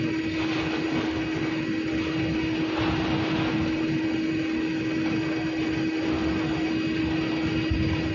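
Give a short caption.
Diesel fuel being pumped through a dockside bunkering line and its flow meter during a ferry refuelling. It is a steady mechanical hum with one constant droning tone, unbroken throughout.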